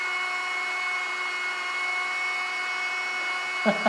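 Homemade hand-held hair dryer running steadily: a rush of air with a constant high motor whine. Near the end, a man laughs briefly twice.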